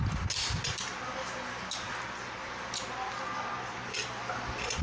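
Light clicks and taps of lemon slices and fingers handled over a plate, a few scattered ticks about a second apart. There is low muffled thumping at the start and again near the end.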